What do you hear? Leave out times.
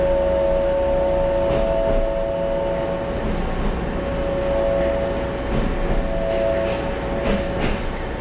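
Interior sound of a TRA EMU700 electric multiple unit pulling away from a station.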